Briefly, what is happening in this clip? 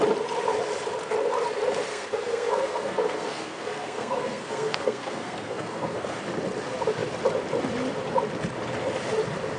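Wind gusting on the microphone over choppy water, with waves lapping and splashing, rising and falling in strong gusts.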